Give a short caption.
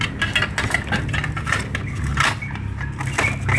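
Plastic cassette cases clicking and clattering together as they are handled and sorted, with irregular sharp clicks.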